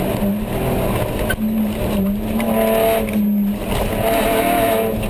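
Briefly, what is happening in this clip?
Off-road race car's engine running hard under load, heard from inside the cabin.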